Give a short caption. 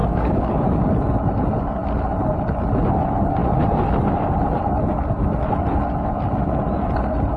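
Steady rush of wind buffeting an action camera's microphone, mixed with road noise from travelling along a tarmac road at speed.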